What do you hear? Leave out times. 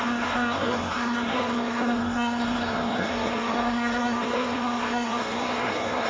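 Small electric drive motors of an RC model tug running steadily, their propellers churning the bathtub water.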